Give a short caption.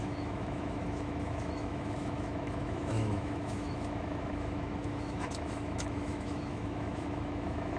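Steady hum of a parked car running, heard from inside the cabin.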